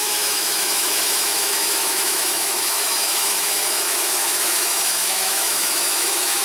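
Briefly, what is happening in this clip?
Electric saw running steadily as it cuts about 5 cm off a dry wooden aquarium root.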